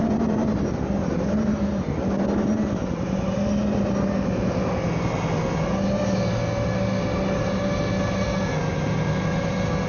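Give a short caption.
Rotorcraft droning steadily.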